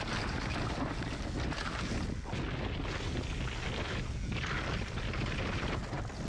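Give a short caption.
Wind buffeting the microphone and tyres rumbling over rough ground as a mountain bike, the Orange 324 downhill bike, is ridden at speed on a trail, with steady rushing and many small knocks and rattles.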